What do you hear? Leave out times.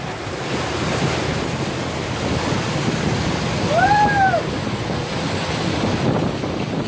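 Water rushing and splashing along the hull of a fast-moving outrigger boat in a turn, with wind buffeting the microphone.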